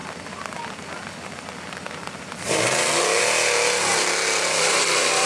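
Pickup truck engine revving hard as the truck launches into a mud pit. It comes in suddenly and loud about two and a half seconds in, rises quickly in pitch and then holds at high revs.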